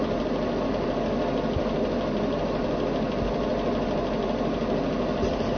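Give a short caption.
Steady mechanical hum of a small motor.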